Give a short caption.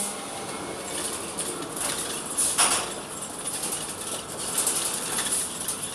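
Cabin noise of a New Flyer XN40 natural-gas transit bus under way: the Cummins Westport ISL-G engine and Allison transmission running steadily under road noise, with frequent rattles of the cabin fittings.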